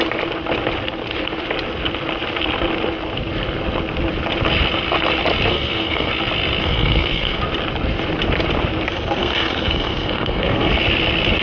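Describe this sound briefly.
Mountain bike rolling fast down dirt singletrack: the tyres run steadily over the dirt, with frequent knocks and rattles from the bike and camera mount as it goes over bumps and rocks.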